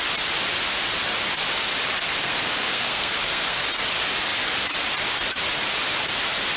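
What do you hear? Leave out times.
Steady white noise: an even, unchanging hiss, strongest in the treble.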